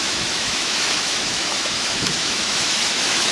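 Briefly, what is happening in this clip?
Steady rushing noise of storm wind and rain, with no distinct events.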